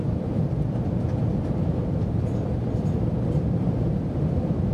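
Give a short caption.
Steady low rumble and hum inside the cabin of an Airbus A380 rolling out on the runway after landing.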